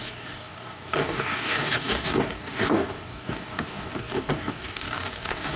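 Crinkling and rustling of a small plastic catnip packet and paper packaging handled over a cardboard cat scratcher, in a few short separate bursts, the loudest about two and a half seconds in.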